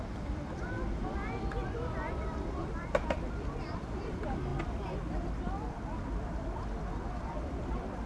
playground ambience and fountain at Hessenpark, Linz.
(Sony PCM)